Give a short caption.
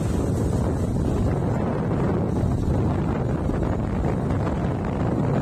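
Wind rushing over the microphone while riding a motorcycle.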